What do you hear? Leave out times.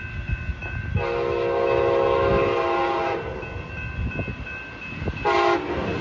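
Passenger train sounding its horn in several blasts as it approaches and passes a grade crossing.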